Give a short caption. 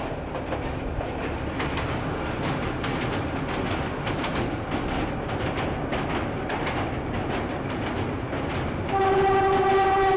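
Narrow-gauge diesel train running at speed, its wheels clattering over the rails and across a steel truss bridge.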